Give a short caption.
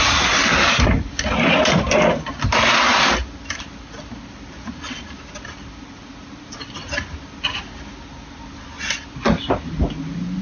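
Wooden frame being dragged and turned on a wooden workbench: a series of scraping, rubbing bursts with sharp knocks, mostly in the first three quarters, over a faint steady low hum.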